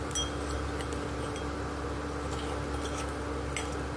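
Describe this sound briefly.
Steel spoon stirring a wet spice-and-onion mixture in a metal bowl, with a few sharp clinks of spoon on bowl over a steady background hum.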